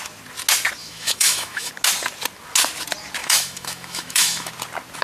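Swords clashing in a duel: about ten sharp strikes at irregular intervals, some in quick pairs.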